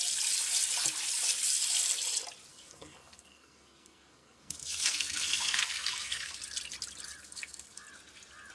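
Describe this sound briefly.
Tap water running hard into a steel bowl of raw chicken pieces as a hand rubs and turns them in the water.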